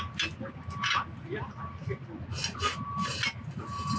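A one-piece grass root auger's extrusion tool being pressed down, pushing a sandy soil core with grass roots out of the steel sampling tube. It makes a few short, uneven scrapes and rustles.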